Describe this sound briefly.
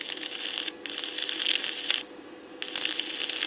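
Arc200 stick welder at 150 A running a 3.2 mm electrode whose flux coating has been soaked in water. The arc crackles unevenly, with brief breaks and sharp spatter pops. The jerky arc is from the wet flux coating cracking.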